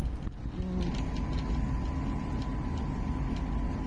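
Passenger train running at speed, heard from inside the carriage: a steady low rumble of wheels on the track, with a faint steady high whine joining about a second in.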